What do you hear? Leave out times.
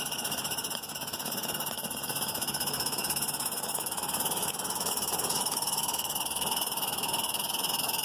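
A chorus of frogs calling steadily.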